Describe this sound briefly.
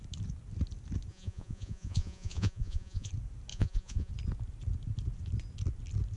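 Orange-and-white kitten licking and chewing a CIAO Churu paste treat straight from the squeeze tube, gnawing at the plastic now and then. It makes a run of many small wet clicks and smacks close to the microphone, over a low rumble.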